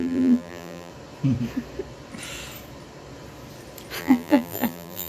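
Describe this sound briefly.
A woman's voice making a drawn-out nonverbal sound, the cat's imagined reaction.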